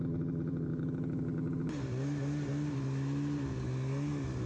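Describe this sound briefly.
Old Arctic Cat Phazer snowmobile's two-stroke engine revving up and down over and over as the throttle is worked.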